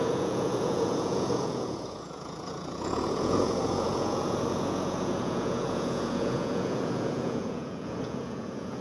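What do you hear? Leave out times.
JCB 3DX backhoe loader's diesel engine running steadily.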